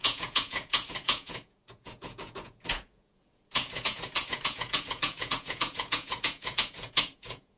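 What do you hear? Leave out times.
Japanese-made 1960s Royal Mercury portable manual typewriter being typed on quickly, its keys and typebars clacking against the platen in fast runs broken by short pauses.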